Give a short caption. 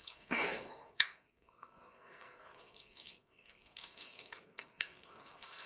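Fingers squeezing and mixing cooked rice with dal on a plate: soft, wet, irregular squelches and clicks.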